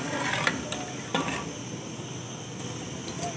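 A few faint clinks of a metal ladle against the pressure cooker pot in the first second and a half, then a low steady background hiss.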